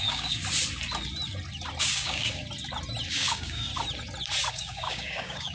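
Chickens clucking, with short chirping calls and brief hissy bursts over a steady low rumble.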